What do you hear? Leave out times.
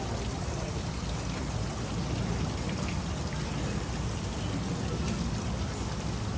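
Steady patter of rain, with faint distant voices.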